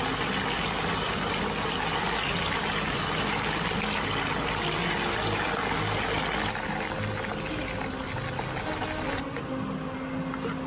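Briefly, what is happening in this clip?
Green banana slices deep-frying in hot oil: a steady sizzle with scattered pops and crackles.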